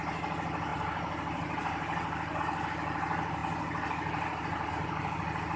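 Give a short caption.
Coconut coir sifting machine, a rotary drum sieve, running with a steady motor hum.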